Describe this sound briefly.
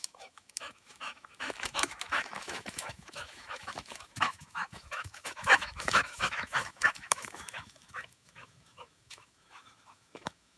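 American Pit Bull Terrier panting in quick breaths while running about on loose dirt.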